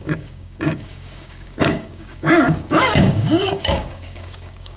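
Torque converter being slid off a GM 6L90E transmission's input shaft: a sharp metallic clack about two seconds in, then a second or so of groaning, voice-like sounds.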